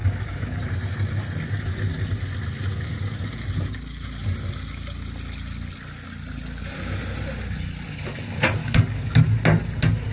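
A low steady rumble, then near the end a quick series of sharp strikes, about three a second: a shovel chopping and scraping into packed dirt.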